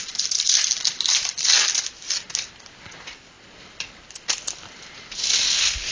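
Foil trading-card pack wrapper crinkling and tearing as it is opened, with a longer rustle near the end.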